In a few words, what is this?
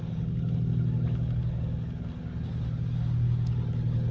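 vehicle engine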